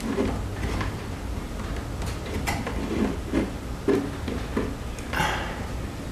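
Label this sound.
wire stripper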